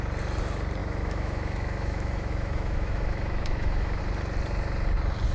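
Steady low outdoor rumble, with a few faint clicks from the angler's spinning reel as the line is wound in after the cast; the sharpest click comes about three and a half seconds in.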